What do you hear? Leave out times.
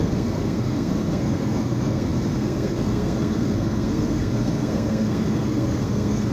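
Cabin noise of a Boeing 737 jet airliner in flight, heard inside the cabin beside the wing: a steady, deep rumble of the jet engine and rushing air with an even low hum under it.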